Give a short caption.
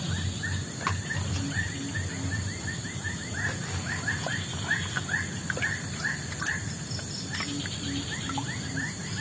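Outdoor animal chorus.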